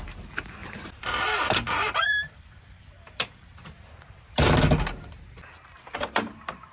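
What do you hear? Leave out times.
Scattered knocks and thumps as someone climbs into a JCB 3DX backhoe loader's cab.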